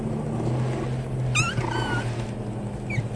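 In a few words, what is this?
puppy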